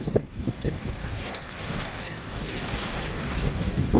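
Wind blowing across the microphone, a steady rushing noise with a few faint clicks.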